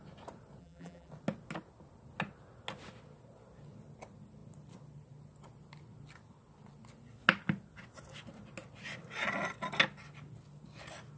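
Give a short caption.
Clear green putty slime being poked and pressed with the fingertips, giving irregular sharp clicks and pops.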